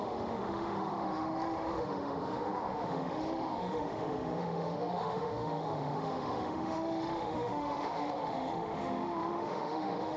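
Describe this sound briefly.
A field of World of Outlaws sprint cars' 410 cubic inch V8 engines running together around a dirt oval. Several engines overlap continuously, their pitches rising and falling as the cars accelerate down the straights and lift for the turns.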